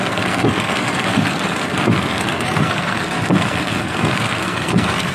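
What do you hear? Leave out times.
Heavy rain beating on a car's windshield and roof, heard from inside the cabin.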